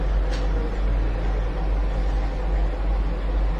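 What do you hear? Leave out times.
Steady low hum under an even hiss of background noise.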